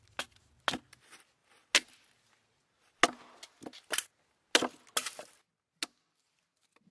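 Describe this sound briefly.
Hatchet splitting a short log into kindling.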